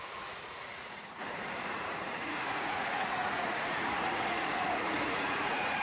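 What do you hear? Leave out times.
ČD class 680 Pendolino electric tilting train passing at speed: the rush of wheels and air grows as it approaches.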